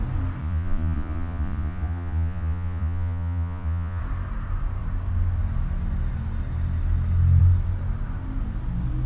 Utena, Lithuania, in empty tube
small omni mics in an empty tube..resonances of the near traffic.